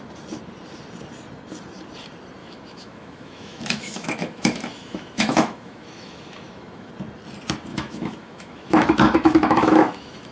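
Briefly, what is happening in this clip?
Paper being handled: rustling, crinkling and small clicks as double-sided adhesive tape is laid along an envelope flap and pressed down.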